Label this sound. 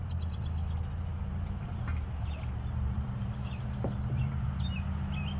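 rumble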